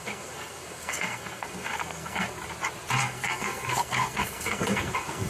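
A plastic bucket being shoved and dragged over grass by a Labrador with its head inside it: a quick, irregular run of knocks and scrapes, loudest about three seconds in, thinning out near the end.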